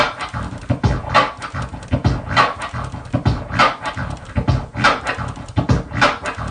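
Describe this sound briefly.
Vinyl record scratched on a turntable, repeating a hybrid scratch that uses a kick-and-snare drum sample.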